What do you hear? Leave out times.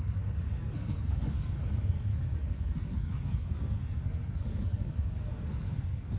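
Double-stack intermodal freight train rolling past at a distance: a steady low rumble of the container cars on the rails.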